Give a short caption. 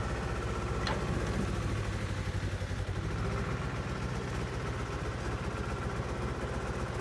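John Deere 310G backhoe's diesel engine running.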